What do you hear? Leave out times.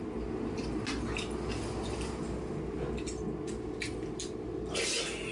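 Steel spoon scraping and clinking against a stainless steel plate while a man chews mouthfuls of rice and curry, with scattered sharp clicks over a steady low hum.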